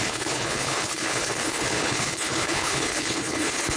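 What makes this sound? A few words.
welding arc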